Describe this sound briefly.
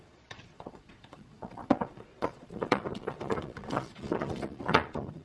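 A large stiff paper shopping bag being opened and rummaged in by hand, rustling and crinkling in quick irregular crackles, with a few sharper knocks as the box inside is grabbed and lifted.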